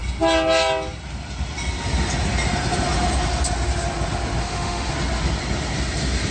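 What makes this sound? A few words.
freight train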